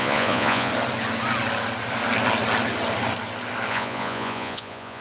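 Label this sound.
propeller aircraft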